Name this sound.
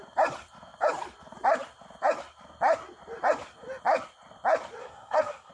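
dog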